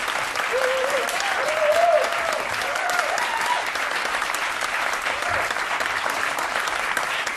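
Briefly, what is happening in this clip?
Audience applauding.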